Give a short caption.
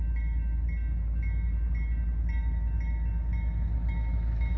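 Grade-crossing bells ringing in a steady repeating pattern over the low rumble of CSX diesel locomotives approaching.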